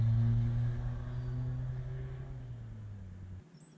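Motor vehicle engine hum, steady in pitch, fading away over a few seconds and ending abruptly about three and a half seconds in.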